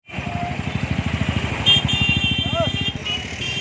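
A small motorcycle engine running close by with a fast, even low pulse. A high steady multi-tone sound comes in over it about halfway through.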